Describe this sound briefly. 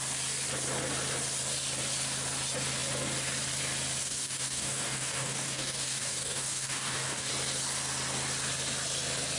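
A dredge water-pump engine running steadily, with water hissing from a pressure nozzle and pouring from a pipe outlet into a gravel hole.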